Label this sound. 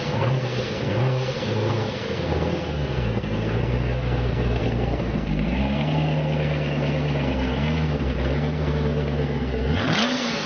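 car engine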